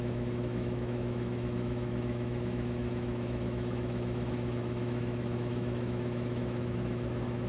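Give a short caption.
Brastemp BWK14 14 kg top-load washing machine spinning a load of towels at full spin speed: a steady motor and drum hum with no knocking, a smooth spin.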